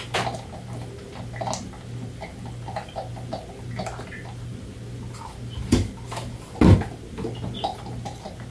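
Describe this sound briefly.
Lidded plastic containers of egg dye being lifted, gently swirled and set down on a countertop: faint scattered plastic clicks and taps.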